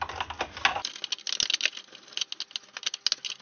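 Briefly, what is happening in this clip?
A brush scrubbing the plastic parts inside an inkjet printer.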